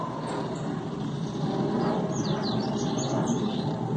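Songbird chirping in quick runs of high, falling notes from about two seconds in, over a steady low background hum.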